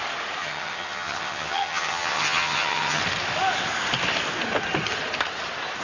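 Hockey arena crowd noise during live play: a steady crowd murmur with a few sharp clacks of sticks and puck on the ice.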